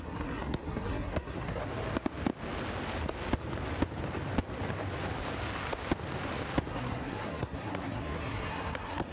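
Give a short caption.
Aerial fireworks display: a continuous barrage of shells booming and crackling.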